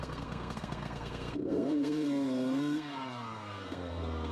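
Small off-road motorcycle engine running at a steady low note, then revved sharply about one and a half seconds in. It holds high for a second or so, then eases back down to a steady lower run.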